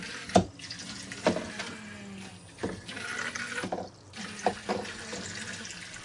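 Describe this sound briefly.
Micro Boats toy speedboats' tiny propellers churning and splashing water as they run around a plastic water track, with frequent light clicks and knocks of plastic throughout.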